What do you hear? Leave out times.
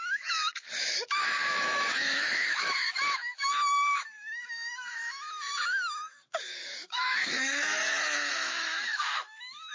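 A man's laugh, high-pitched and drawn out in long bouts that rise and fall in pitch, with short breaks between them.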